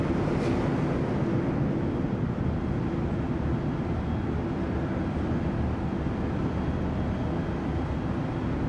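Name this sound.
ferry engine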